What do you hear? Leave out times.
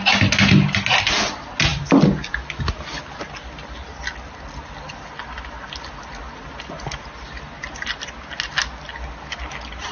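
A Japanese Spitz puppy crunching dry kibble from a bowl: quick, irregular small crunches and clicks.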